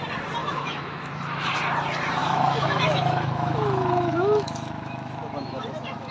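A steady low engine drone that grows louder, then stops abruptly a little past four and a half seconds in, with faint voices over it.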